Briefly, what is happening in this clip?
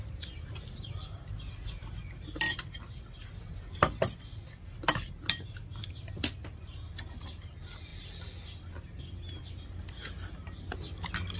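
Scattered clinks and taps of a small metal spoon against a dish, a dozen or so at uneven intervals, over a steady low hum.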